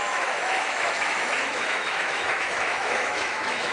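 An audience applauding: a dense, steady clapping of many hands.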